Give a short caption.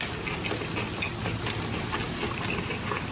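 A person chewing crispy breaded fried chicken nuggets, with irregular crunches and crackles of the breading. A few louder crunches stand out among them.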